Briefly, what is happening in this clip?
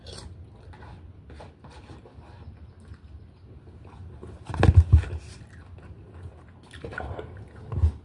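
A person chewing and eating close to the microphone, with scattered small clicks from a spoon and plate and a few louder knocks.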